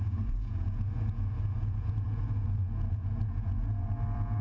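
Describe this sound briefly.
Race car engine heard from inside the open, stripped cockpit, under hard acceleration with its pitch climbing steadily.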